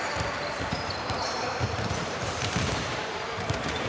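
Basketball bouncing on a court floor during play: repeated dull thuds, with brief high squeaks over them.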